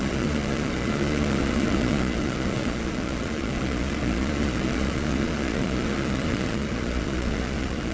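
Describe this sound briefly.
Wright Pulsar Gemini-bodied VDL DB300 double-decker bus on the move, heard from the upper deck.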